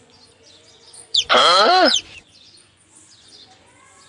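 A single short voiced call about one and a half seconds in, its pitch swooping down and then up, with little else around it.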